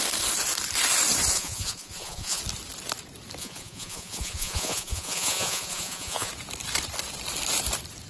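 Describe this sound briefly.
Dry fallen leaves crinkling and rustling under a hand as it clears the leaf litter around a summer porcino and grips the mushroom.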